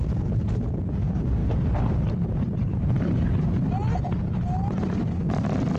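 Aerial firework shells bursting in quick succession during a finale: a dense, continuous rumble of booms, with sharper bangs at the start, about half a second in and again near the end.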